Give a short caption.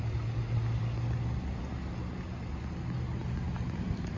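Road traffic noise.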